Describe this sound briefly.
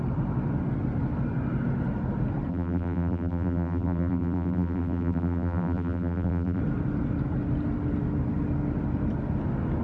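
Steady low machinery hum from the Ro-Ro car carrier, with a few faint held tones drifting in and out over a constant rumble.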